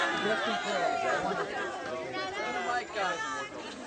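A large crowd chattering, many voices talking over one another at once.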